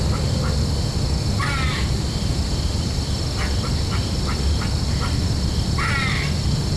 Chubb Trail, Eureka, Missouri, USA - 1923 Tunnel
Recording from within a tunnel that passes under train tracks. Anthrophonic sounds greater from the left channel and biophonic greater from the right channel.